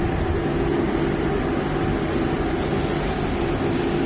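Passenger coaches rolling past along a platform: a loud, steady rumble of wheels on rail with a low, even hum.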